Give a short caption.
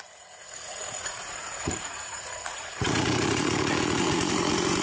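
Stihl 026 Magnum 49 cc two-stroke chainsaw engine running.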